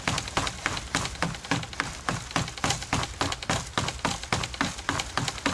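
Stone hand axe chopping into the trunk of a small maple sapling: quick, even blows of stone on wood, about three a second.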